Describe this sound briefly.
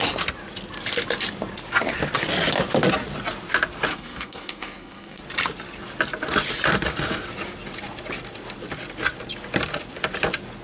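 Spring-loaded desoldering pump snapping as its plunger is cocked and released, while a burnt power IC is desoldered from a washing machine control board. Irregular sharp clicks and light rattles of the circuit board being handled.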